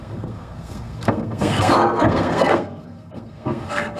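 Steel pintle hitch shaft scraping and grinding as it is twisted and pushed into its sleeve: a tight fit, with rust still left in the bore. The rasping comes in two spells, a long one from about a second in and a shorter one near the end.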